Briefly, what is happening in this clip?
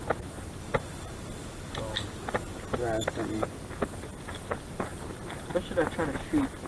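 Mostly quiet, with a scattering of small sharp clicks.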